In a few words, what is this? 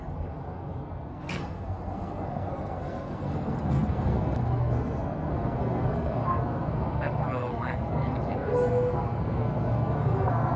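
traffic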